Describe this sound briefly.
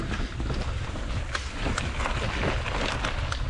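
Steady wind rumble on the microphone, with scattered clicks and light rattles over it.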